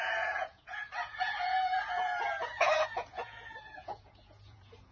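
Gamecock roosters crowing: one crow trails off in the first second, and a second long crow follows from about one to three seconds in.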